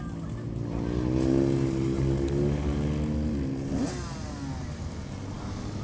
Soundscapes > Other
Supermoto Polish Championship - May 2025 - vol.8 - Racing Circuit "Slomczyn"
Recorded on TASCAM - DR-05X; Field recording on the Slomczyn racetrack near Warsaw, PL; Supermoto Championship. I got closed for this recording, near the racetrack entrance to take the sound in, you can hear it moving right to left.